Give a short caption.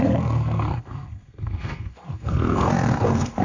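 A lion and a tiger fighting, giving almost unbroken roars and growls with a few brief pauses.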